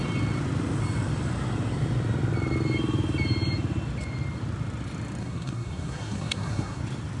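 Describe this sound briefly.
Steady low rumble of road traffic.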